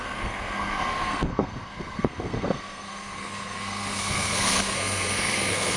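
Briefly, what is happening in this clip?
Passenger train passing on the main line: a rushing noise with a steady hum that swells and fades.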